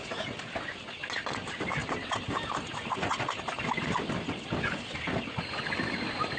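A run of knocks, clicks and rattles as a heat-lamp bulb is handled and hung inside a wire-mesh brooder cage, loudest from about a second in until about four and a half seconds in, with a few short chirps among them.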